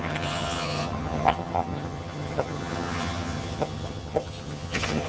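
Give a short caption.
Kitchen handling sounds.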